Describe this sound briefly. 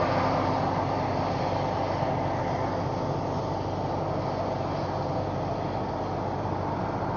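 Claas Lexion 670 combine harvester running while harvesting barley.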